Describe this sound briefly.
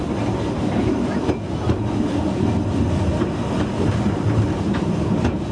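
Narrow-gauge railway coach running along the track at a steady speed: a continuous rumble of wheels and running gear, with frequent clicks of the wheels over rail joints.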